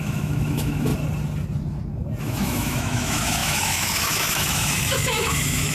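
Small battery-powered toy RC car driving across concrete, its motor and wheels whirring, loudest around the middle.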